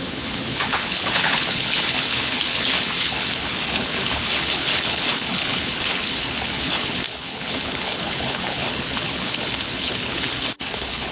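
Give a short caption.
Minced garlic sizzling and frying in hot oil in a frying pan, stirred with a wooden spoon.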